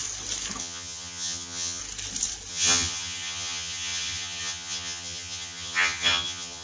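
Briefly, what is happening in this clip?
Beaten egg sizzling in hot margarine in a nonstick frying pan, a steady hiss with fine crackle.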